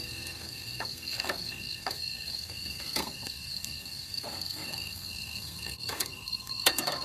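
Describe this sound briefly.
Crickets chirping at night in two steady high trills: one pulsing rapidly.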